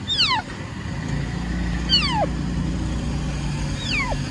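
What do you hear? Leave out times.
Young kitten crying from inside a pet carrier.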